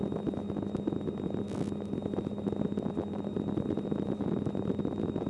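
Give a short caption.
Small helicopter in flight, its engine and rotor running steadily as heard from inside the cockpit.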